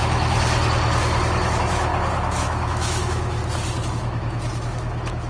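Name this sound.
diesel engine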